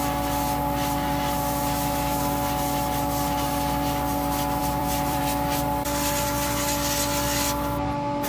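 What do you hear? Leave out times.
Airbrush hissing steadily as paint is sprayed on a plastic model part, over the steady hum of a spray-booth fan; the hiss stops for a moment a few times while the hum runs on.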